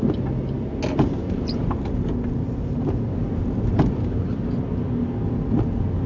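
Car interior noise while driving: the engine running and tyres on the road make a steady low rumble, with a few sharp knocks, the loudest about a second in and about four seconds in.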